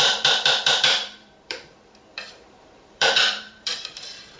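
A long metal blade stirring thick hot-process soap in a slow cooker's crock, clinking and scraping against the crock in quick strokes: a quick run of clinks near the start, a few single knocks, and another short run a little past three seconds in.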